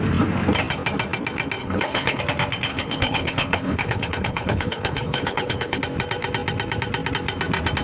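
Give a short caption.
Heavy construction machinery running, with a fast, even pulsing beat.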